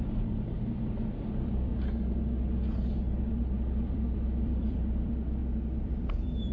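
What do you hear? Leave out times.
Car engine and tyre noise heard from inside the cabin while driving.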